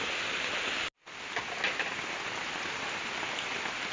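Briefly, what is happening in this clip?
Steady hiss of water, with no clear rhythm.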